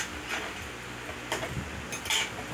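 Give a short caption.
Cardboard parcel box being opened by hand: a scattering of short tearing and scraping sounds as the tape and flaps are pulled.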